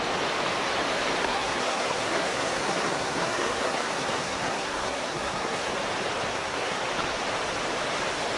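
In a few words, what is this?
river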